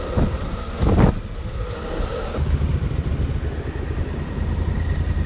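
Honda Africa Twin's parallel-twin engine running under way, with wind rushing over the microphone. A brief louder rush comes about a second in, and from about two and a half seconds the low engine rumble grows steadier and louder.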